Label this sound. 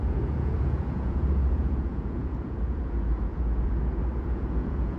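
urban ambience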